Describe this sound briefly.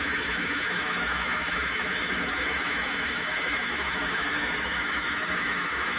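Fiber laser engraver etching a Glock 17's steel slide.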